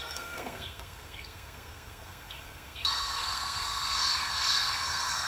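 Sony CCD-TRV212 camcorder starting tape playback: quiet for about three seconds, then the tape's recorded sound comes on suddenly through its built-in speaker as a steady hiss with high, level whining tones.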